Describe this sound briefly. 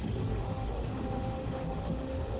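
Indian Railways passenger train running, heard from the coach doorway: a steady rumble of the wheels on the rails.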